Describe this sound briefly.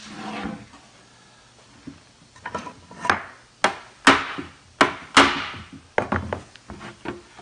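Glued-up wooden shaker door, still in its bar clamps, knocked several times against a hard workbench to rack the slightly out-of-square frame into square.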